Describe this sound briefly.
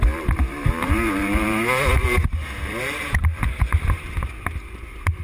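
Dirt bike engine under way on a motocross track, its pitch climbing and falling again several times as the rider opens and closes the throttle, with wind rumble on the microphone and short knocks.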